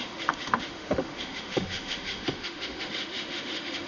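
Several light clicks and knocks, mostly in the first half, from handling a freshly soldered battery cable lug. Under them are a steady hiss and a rapid high ticking, several ticks a second.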